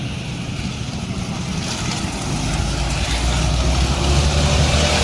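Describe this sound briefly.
Diesel coach engine running as a bus crawls past close by on a snowy road.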